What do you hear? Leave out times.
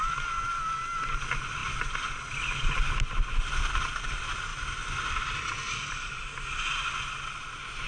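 Wind rushing over a camera microphone on a fast ski run, with skis scraping over the packed snow.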